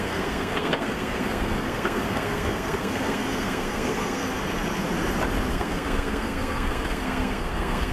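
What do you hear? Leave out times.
Matador ME315 crawler excavator's diesel engine running steadily under load while it digs dirt and swings loads toward a dump truck.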